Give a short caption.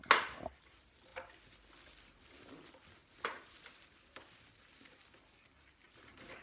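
Vacuum parts and accessories being packed into a cardboard box: a plastic bag rustling and the box being handled.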